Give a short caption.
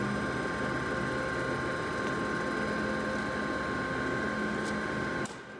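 Steady running of pipe-extrusion and coiling machinery, a constant hum with a high steady whine, overlaid by scattered clicks and ratcheting of a hand strapping tool tensioning and sealing strap around a coil of HDPE pipe.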